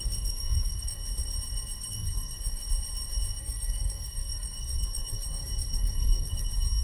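Altar bells shaken continuously in a high, shimmering ring, marking the elevation of the consecrated host at Mass. The ringing cuts off abruptly near the end, over a low steady rumble.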